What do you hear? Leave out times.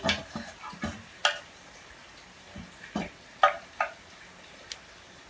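A pencil tapping and poking into the holes of a wooden stool seat.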